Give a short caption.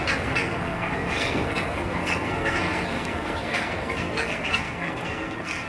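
Birds chirping and calling over a steady background noise.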